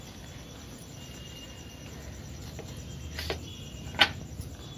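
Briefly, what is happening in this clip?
Crickets chirping faintly under a low steady background hiss.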